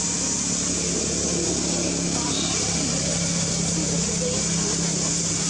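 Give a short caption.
People's voices in the background over a steady low hum.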